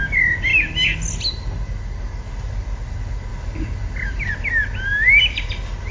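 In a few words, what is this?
songbird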